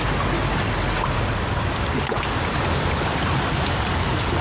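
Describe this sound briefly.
Sea water washing against a rocky shore: a steady rushing noise with occasional sharp clicks, with a low rumble under it in the first part.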